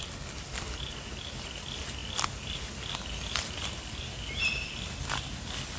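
Footsteps of a person walking, with irregular steps about once a second. Faint high chirps sound behind them over a steady low rumble.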